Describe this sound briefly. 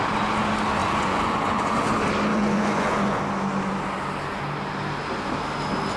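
Tram running along its line: steady rumble of wheels on rails that swells and eases, with a low motor hum underneath.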